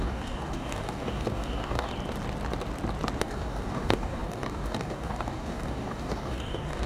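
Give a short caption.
Steady rain falling, with many sharp individual drops tapping at irregular moments close by.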